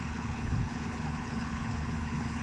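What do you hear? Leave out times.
JCB 205 tracked excavator's diesel engine working under load as the machine crawls onto a low-bed trailer, with clattering and knocking from its steel tracks.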